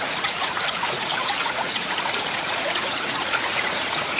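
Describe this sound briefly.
A mountain stream flowing steadily, water running and trickling over stones.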